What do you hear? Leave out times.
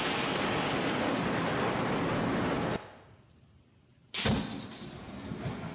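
Close lightning strikes with thunder, heard as several separate clips.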